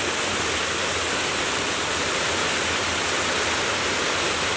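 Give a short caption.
Small waterfall on a mountain stream, the water spilling over rock ledges in several low cascades: a steady, unbroken rush of falling water.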